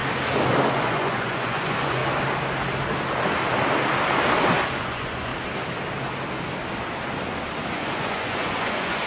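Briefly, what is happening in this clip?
Wind rushing over the microphone, swelling louder in several gusts, over a faint low hum.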